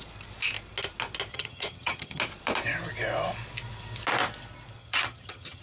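Metal hand tool clicking and clinking irregularly against a chainsaw's engine parts while a fastener is worked loose, with two louder clacks about four and five seconds in.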